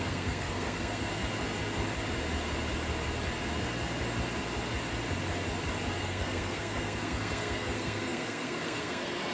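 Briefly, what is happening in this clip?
Steady machine drone of a CNC wire-cut EDM machine and its workshop running: an even hum with a few faint constant tones and no sudden knocks.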